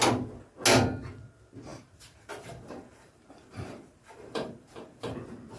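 Sheet-metal handling noises as a steel bubble arch panel, held by a locking-plier clamp at its lower edge, is pushed and flexed into line against the rear quarter by hand. A clatter at the start and one loud clack about half a second in, then a run of lighter knocks and taps.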